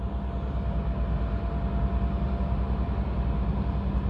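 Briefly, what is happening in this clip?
An engine running steadily with a fast, even low throb.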